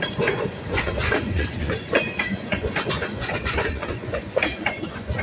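Diesel-hauled freight train passing close by: a low rumble with steel wheels clacking and knocking over the rail joints as the locomotives and tank cars go by.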